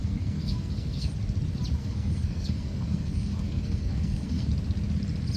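Birds giving short, falling chirps, one every half second to a second, over a steady low rumble. The rumble is typical of wind on the microphone in open fields.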